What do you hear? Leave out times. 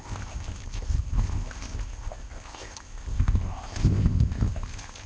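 Kayak being paddled, with small splashes and drips from the paddle, under a gusty low rumble of wind on the microphone.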